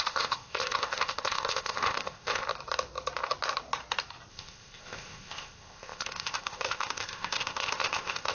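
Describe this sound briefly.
Fast tapping of long fingernails on a clear plastic eyeshadow palette case: a dense run of quick, light clicks, with short pauses now and then.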